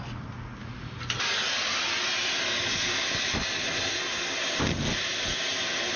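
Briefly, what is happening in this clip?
Oxy-fuel cutting torch hissing loudly as it cuts through a truck suspension bolt.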